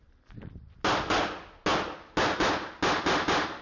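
Eight handgun shots in rapid strings, starting just over half a second in: a pair, a single, another pair and a run of three, each shot about a quarter second apart within its string, each with a short echoing tail.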